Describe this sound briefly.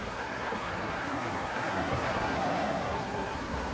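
Typhoon wind gusting and buffeting the microphone.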